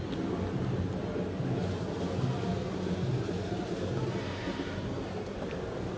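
Indistinct crowd noise: many voices and people moving, mixed with a steady low rumble.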